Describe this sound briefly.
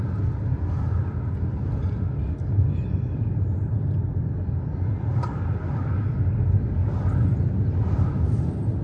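Steady low rumble of road and engine noise heard from inside a moving car's cabin.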